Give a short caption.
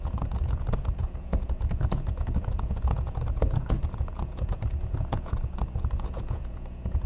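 Steady fast typing on the well-worn keyboard of a 2007 MacBook Pro laptop: a dense run of light key clicks with a few short lulls and an occasional louder keystroke.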